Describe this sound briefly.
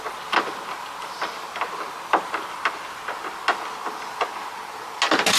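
Light, irregular clicks and taps of hand work on a van's kitchen fittings as the drinking water tap is worked loose.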